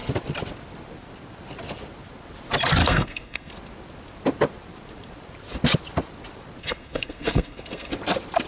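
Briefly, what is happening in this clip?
Scattered clicks, knocks and rustling as loose items in a pickup truck's cab are handled and moved about during a clean-out.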